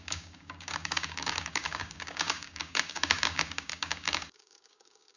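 Phillips screwdriver turning out the screw that holds a Dyson V6 (SV03) vacuum's battery to its plastic body: a rapid run of small clicks and scraping. It stops abruptly near the end.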